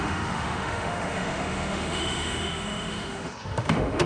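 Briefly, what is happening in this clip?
Street traffic noise, swelling as a vehicle passes, with short bird chirps.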